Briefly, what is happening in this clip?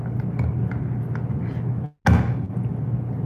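Bernese mountain dog chewing on a bone: irregular soft crunches and clicks over a steady low hum.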